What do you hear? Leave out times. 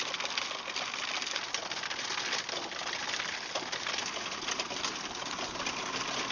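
Motor-driven charcoal rotisserie running steadily, its chain and sprockets turning the wire spit baskets, with a constant light clicking.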